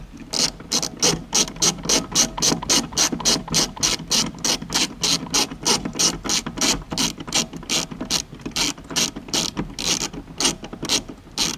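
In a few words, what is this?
socket ratchet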